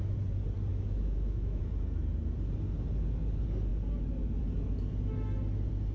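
Steady low rumble of city street traffic, with a brief higher-pitched sound about two-thirds of the way through.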